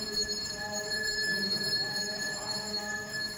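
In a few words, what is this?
bell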